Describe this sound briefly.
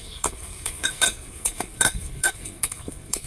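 Brass pestle pounding in a brass mortar, crushing herbs and green fruit.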